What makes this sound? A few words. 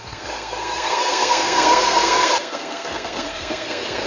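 electric motor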